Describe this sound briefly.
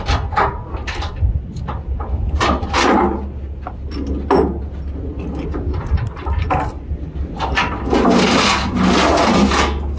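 Steel tie-down chains rattling, clanking and scraping in irregular bursts as they are handled and dragged over the trailer, with a steady low hum underneath.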